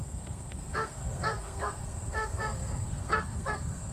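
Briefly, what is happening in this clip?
Young German Shepherd barking over and over in quick strings of short, high barks with brief pauses, as it is worked up by the handler's agitation in bitework. A steady low rumble runs underneath.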